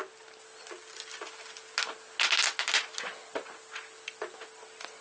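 Handling noise: scattered clicks and rustles as a Kindle e-reader is picked up and turned over by hand on a wooden table, with a short run of louder knocks and rustles a little before the middle.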